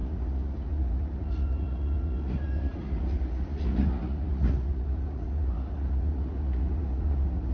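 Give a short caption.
Tokyu 8500 series train with Hitachi traction motors running through a subway tunnel: a steady rumble of wheels on rail and motors.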